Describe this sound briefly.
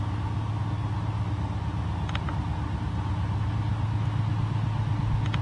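CSX GE diesel freight locomotives working under load at low speed, their engines giving a steady low drone that slowly grows louder.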